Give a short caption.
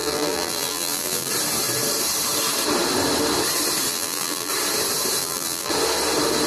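Large bandsaw running steadily, its blade cutting lengthwise through a thick wooden beam fed by hand, with a constant hiss and hum.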